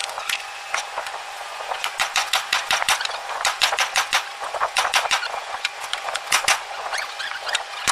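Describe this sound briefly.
Hammer blows on a wooden beam frame.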